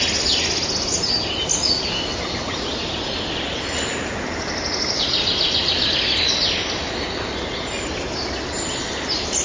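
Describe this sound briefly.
A songbird singing over steady background noise.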